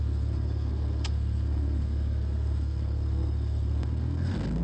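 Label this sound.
aircraft engine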